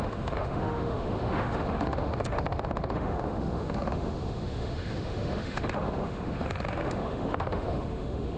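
Wind buffeting a bicycle handlebar-mounted action camera's microphone while riding, a loud steady rumble with scattered light clicks and rattles on top.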